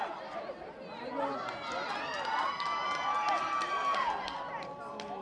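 Rugby spectators shouting and calling out over one another, with one long drawn-out shout about halfway through.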